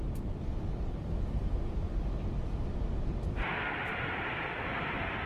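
Steady low rumble of airflow and engines inside an Airbus A380 cockpit on short final to land. About three and a half seconds in it cuts abruptly to the hiss of the A380's four jet engines heard from outside as the plane comes in over the runway threshold.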